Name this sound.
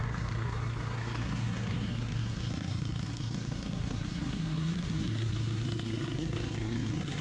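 lawn mower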